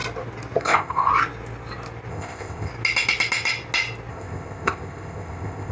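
Ring-pull metal lid of a can of sweet corn being popped and peeled open: short sharp metallic sounds about a second in, then a quick run of rapid clicking and scraping a couple of seconds later.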